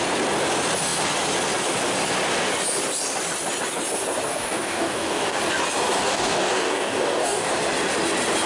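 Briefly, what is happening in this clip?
Freight train cars (tank cars and covered hoppers) rolling past close by: a loud, steady rush of steel wheels on rail with a regular clatter throughout.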